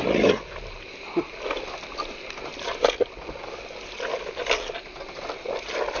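Tame hippopotamus breathing heavily at close range: a loud low exhale at the start, then scattered shorter, quieter breaths and small mouth noises.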